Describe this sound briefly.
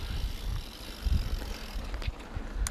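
Mountain bike rolling fast along dirt singletrack: a steady low rumble of tyres and wind on the microphone.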